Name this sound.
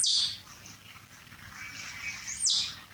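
baby monkey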